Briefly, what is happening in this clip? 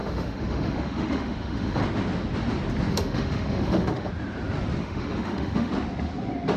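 Osaka Metro Midōsuji Line subway train running through a tunnel, heard from inside the car: a loud, steady rumble of wheels on rail.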